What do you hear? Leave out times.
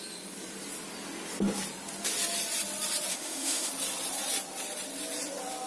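Small metal fishing-reel parts being handled and set down during disassembly.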